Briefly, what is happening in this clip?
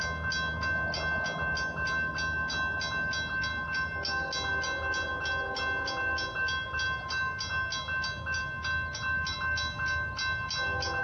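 Railroad crossing bell ringing steadily in a rapid, even run of dings, over a low rumble.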